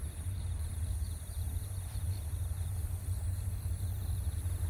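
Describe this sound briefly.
Insects chirping steadily in dry grass, a fast pulsing trill over a steady low rumble.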